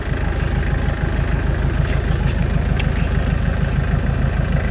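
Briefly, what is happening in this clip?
A vehicle engine idling steadily, a low even rumble, with a few sharp clicks scattered over it.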